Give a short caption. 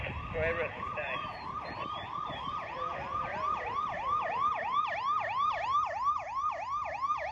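Siren of an FDNY Special Operations truck approaching on a yelp.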